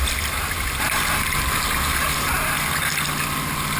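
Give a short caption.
Kayak paddling: water splashing and dripping off the paddle blades, with low wind rumble on the microphone.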